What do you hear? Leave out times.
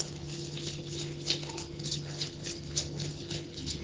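Very slack, wet bread dough squelching and smacking in wet hands as a piece is pulled from the basin and shaped into a ball, with irregular small wet clicks and slaps. A steady low hum runs underneath.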